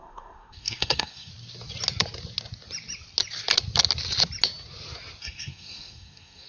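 A shot whistling duck thrashing and flapping its wings on the water: a string of sharp splashes and wing slaps over high, repeated whistling calls, fading out near the end.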